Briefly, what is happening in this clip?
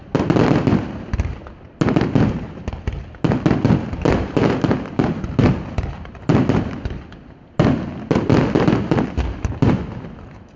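Aerial fireworks shells bursting in quick volleys, bang after bang with each cluster trailing off in echoes.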